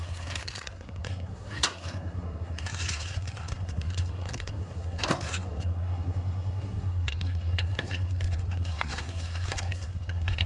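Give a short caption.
Plastic packaging and bubble wrap crinkling, with small metal parts and bagged bolts clinking as they are handled.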